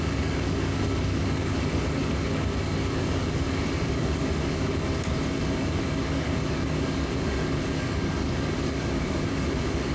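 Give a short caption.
Train running at speed, heard from the driver's cab.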